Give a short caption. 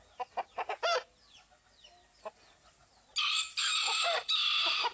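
Hens cackling: repeated runs of short clucks that build to a louder note.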